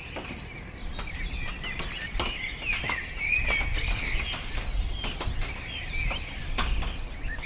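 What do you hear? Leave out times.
Many small birds chirping and twittering without pause.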